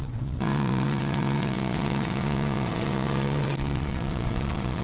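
A tracked tank's engine runs at a steady pitch as the tank drives, with faint clicking over it. The drone comes in more strongly about half a second in.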